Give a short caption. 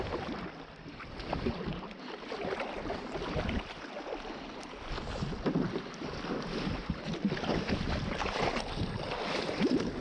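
A few sharp knocks and handling rattles against a kayak.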